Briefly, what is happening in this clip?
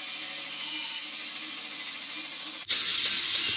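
A few faint clicks.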